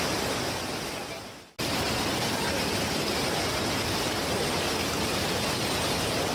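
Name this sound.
river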